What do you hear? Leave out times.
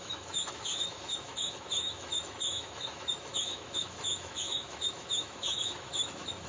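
MAN CLA 26.280 concrete mixer truck's diesel engine running.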